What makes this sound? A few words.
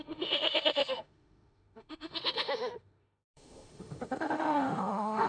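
sheep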